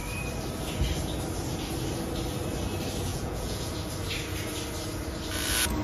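Steady low hum of room noise, with light handling sounds and one soft knock about half a second in.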